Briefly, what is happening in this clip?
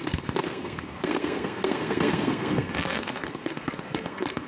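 A 72-shot compound fireworks cake of the machine-gun type firing.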